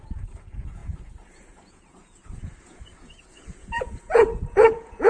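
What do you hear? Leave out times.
Large Kangal-type shepherd dogs barking at strange dogs from another flock.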